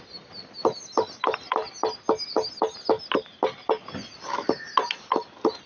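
Stone pestle pounding whole black pepper, fennel and cumin in a small stone mortar: sharp, even knocks about three to four a second, starting about half a second in.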